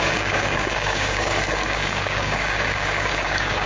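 Chicken steak pieces deep-frying in hot oil in a pot: a steady crackling sizzle, with a brief louder sound at the very start. The meat is partway through frying, browned outside and meant to stay partly raw inside.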